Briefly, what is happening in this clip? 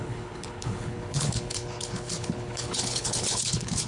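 Dog claws clicking and scrabbling on a hardwood floor as puppies play-fight.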